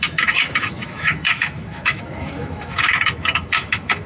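Small metal wrench clicking and clinking on the bleeder screw of a van's clutch slave cylinder as it is fitted and worked, in a run of sharp metallic clicks in irregular clusters.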